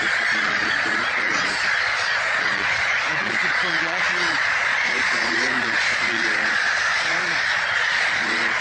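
A flock of geese calling continuously, a dense steady clamour of honks.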